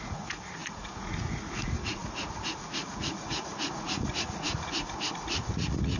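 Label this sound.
bee smoker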